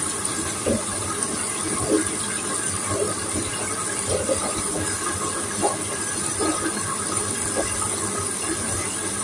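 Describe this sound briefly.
Hoover front-loading washing machine drum tumbling a wet load, with water sloshing and clothes dropping in irregular soft splashes and thuds, over a steady high hiss.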